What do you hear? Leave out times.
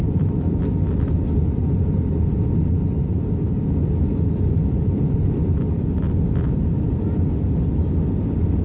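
Cabin noise inside an Airbus A319-132 on descent, heard from a window seat by the wing: a steady, loud roar of the IAE V2500 turbofans and the airflow past the fuselage, deep and even, with a faint steady hum over it.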